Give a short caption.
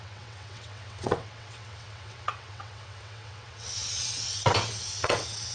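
Handheld gas blowtorch on a GoSystem canister: a few clicks.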